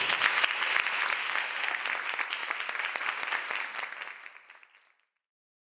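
Theatre audience applauding, dense clapping that starts right away and fades out about four and a half seconds in.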